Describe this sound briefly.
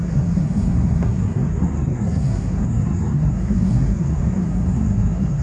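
A custom-built SCX24 1/24-scale RC rock crawler running: its small electric motor and gears give a steady high whine over a low rumble, with a few faint ticks as the tyres climb over rock.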